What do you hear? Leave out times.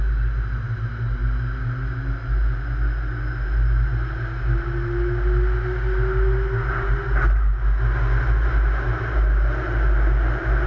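Light-rail train accelerating away from a station and running through a tunnel.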